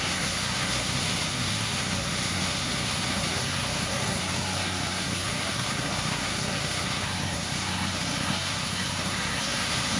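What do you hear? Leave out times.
A Honda HT3813 lawn tractor's 13 hp two-cylinder liquid-cooled engine running steadily, just after starting.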